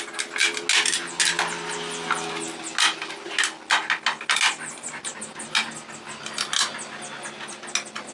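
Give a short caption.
Metal parts of a motorcycle exhaust clinking and knocking as they are handled and worked with hand tools, in scattered sharp taps.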